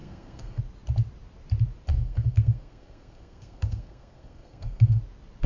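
Typing on a computer keyboard: single keystrokes and short runs of keystrokes with pauses between them, the busiest run a little after one and a half seconds in.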